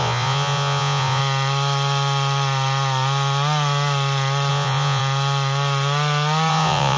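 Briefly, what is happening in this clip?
A chainsaw runs steadily at high revs, cutting through a durian log.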